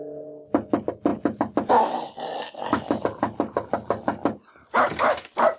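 A dog barking in a rapid run, several barks a second, as if at a visitor. The barking breaks off briefly about four and a half seconds in and then starts again. The ring of a gong fades out in the first moment.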